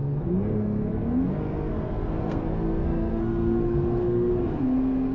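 Infiniti Q50's engine and exhaust under hard acceleration, heard from inside the cabin: the revs climb in two quick steps in the first two seconds, keep rising slowly, then drop sharply near the end and hold steady.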